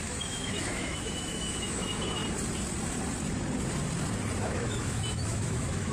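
Steady low rumble of street background noise with no distinct event.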